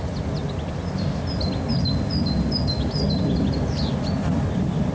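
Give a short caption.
Countryside ambience.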